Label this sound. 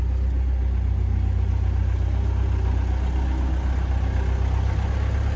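forklift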